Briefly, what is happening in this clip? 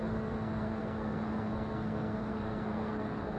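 Electric motor and propeller of a small FPV model plane running steadily under power, heard from the onboard camera with wind rushing past: a constant hum over a rushing noise.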